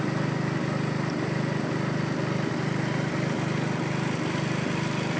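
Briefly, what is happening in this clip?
Motor-driven water pump running steadily, pumping water into the pond: an even, unchanging hum.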